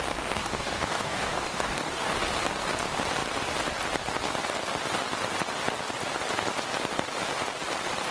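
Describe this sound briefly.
Heavy monsoon rain pouring steadily onto a road and roadside trees, a dense, even hiss.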